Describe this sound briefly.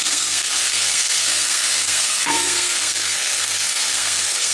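Small marinated fish shallow-frying in oil on an iron tawa: a steady sizzle, with a few sharp clicks of a metal slotted spatula against the pan as the fish are turned.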